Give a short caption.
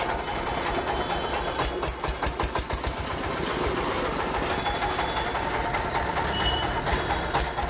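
Small stationary diesel engine running steadily with a rapid, even knock, driving a sugarcane juice crusher on a trial run.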